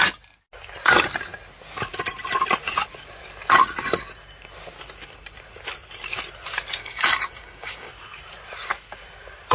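Split kindling sticks clattering and knocking together as they are gathered and laid into a wicker basket. Four sharp wooden knocks come about every three seconds, the last and deepest a hatchet set into the chopping block.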